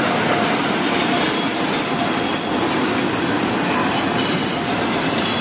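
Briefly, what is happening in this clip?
Double-stack intermodal freight train of loaded well cars rolling past: a steady rumble of steel wheels on rail, with high, thin wheel squeals coming and going.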